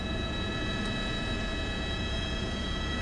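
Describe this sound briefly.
Helicopter turbine and rotor running steadily, heard from inside the cabin: a loud low drone with a constant high-pitched turbine whine over it.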